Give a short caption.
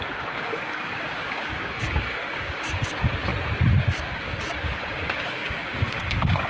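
Steady rush of water flowing in a shallow irrigation ditch.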